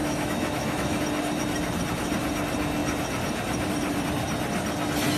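Clutch facing weaving machine running: a steady, dense mechanical clatter over a continuous hum, with a brief hiss near the end.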